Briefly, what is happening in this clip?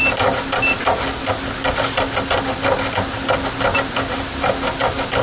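Multimeter probe tips tapping and scraping along the copper traces of a circuit board in quick irregular clicks, with a few short high beeps from the meter's continuity tester. The traces are being tested for breaks.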